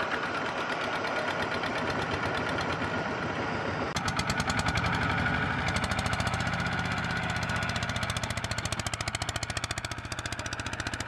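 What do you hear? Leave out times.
Single-cylinder diesel engines of two-wheel power tillers (Kubota RT120) running steadily as they pull trailers loaded with rice sacks through stubble.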